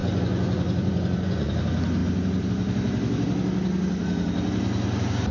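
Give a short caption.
1965 GMC 2500 pickup's freshly rebuilt engine idling steadily.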